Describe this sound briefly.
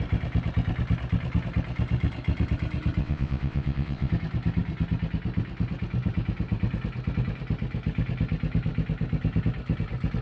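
Honda FourTrax 250cc ATV's single-cylinder four-stroke engine idling steadily with an even beat.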